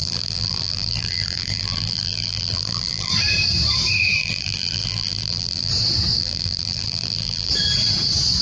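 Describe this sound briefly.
Insects droning steadily in one continuous high-pitched band, with scattered short chirps over it and a low steady rumble underneath.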